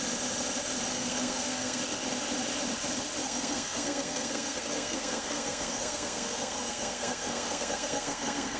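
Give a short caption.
Homemade bandsaw mill driven by an electric motor, running steadily under load as its blade cuts across a wide stack of elm cants.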